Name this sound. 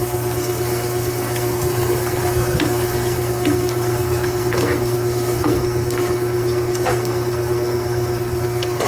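ladle stirring pot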